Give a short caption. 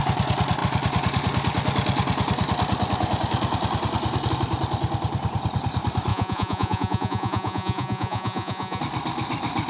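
Two-wheel power tiller's single-cylinder diesel engine running steadily under load with an even, rapid chugging beat while it pulls through a flooded paddy field.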